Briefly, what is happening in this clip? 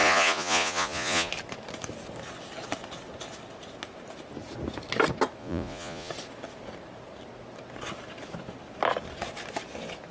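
Foil wrappers of Topps baseball card packs crinkling and tearing open, in several bursts, with cards being handled in between.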